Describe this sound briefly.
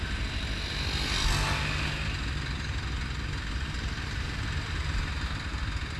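Motorcycle engine idling in stopped city traffic.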